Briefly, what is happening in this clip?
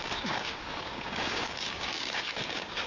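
Cauliflower leaves and fleshy leaf stalks crackling and snapping as hands twist and pull at a large head still on its plant, a string of irregular crisp cracks and rustles. The stem is tough and not yet giving way.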